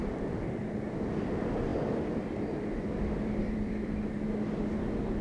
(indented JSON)
{
  "title": "workum: bird sanctuary - the city, the country & me: observation platform",
  "date": "2013-06-25 16:11:00",
  "description": "wind-blown railing\nthe city, the country & me: june 25, 2013",
  "latitude": "52.97",
  "longitude": "5.41",
  "timezone": "Europe/Amsterdam"
}